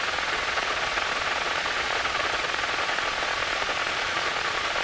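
Steady hiss on the aircraft's headset audio feed, with a faint steady high tone underneath.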